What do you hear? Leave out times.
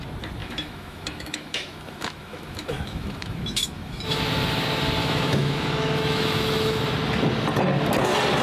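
A few sharp metallic clicks and knocks over a low rumble.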